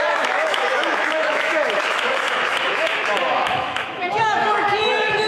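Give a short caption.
Youth basketball game in an echoing gym: spectators shouting and cheering over a ball bouncing on the hardwood court.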